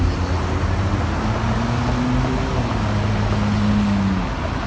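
Road traffic at a city intersection: cars driving past with their engines humming steadily.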